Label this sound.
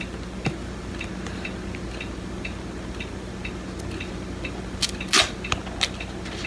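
clock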